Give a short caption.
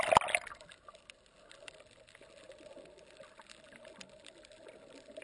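Underwater water noise picked up by a submerged camera.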